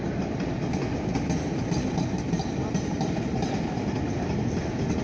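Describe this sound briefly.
GO Transit bilevel commuter train passing at close range, its wheels clattering over the rail joints and switches.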